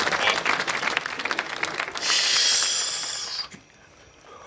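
Studio audience applause and laughter dying away, followed by a short burst of hiss for about a second and a half that cuts off into near silence.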